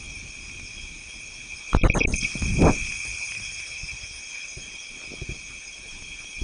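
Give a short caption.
Background noise of a desk microphone: a steady high-pitched electrical whine over a faint low rumble.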